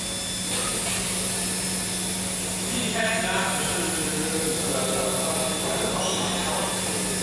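Steady machinery noise: an even hiss with a low hum underneath, and faint voices in the middle.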